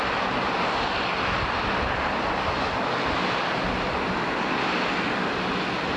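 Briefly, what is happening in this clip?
Bombardier DHC8-Q400's twin Pratt & Whitney PW150A turboprop engines running at taxi power: a steady propeller drone under turbine hiss that swells and eases a little as the aircraft taxis.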